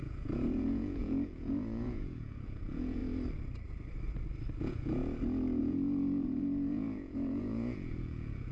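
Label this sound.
dirt bike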